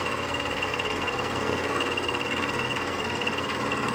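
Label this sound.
milling machine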